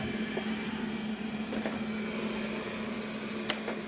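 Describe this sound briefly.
Robot vacuum cleaner running close by: a steady motor and brush hum, with a few brief clicks.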